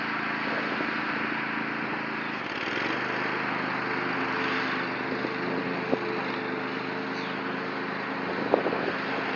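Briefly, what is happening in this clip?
Cub Cadet ZTS1 zero-turn mower's engine running steadily at a distance as it mows tall grass and weeds.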